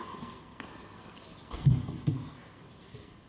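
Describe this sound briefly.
Scattered knocks and sharp clicks with several heavy low thumps.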